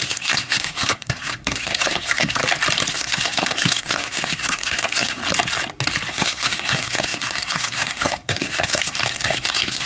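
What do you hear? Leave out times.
Hand whisk with red silicone-coated loops beating eggs and sugar in a bowl: a fast, steady clicking clatter of the whisk against the bowl, broken by a few short pauses.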